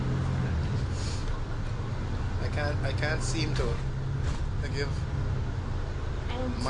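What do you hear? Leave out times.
Inside the upper deck of a moving London double-decker bus, a diesel-electric hybrid: a steady low drive drone that rises and falls in pitch a few times as the bus speeds up and slows.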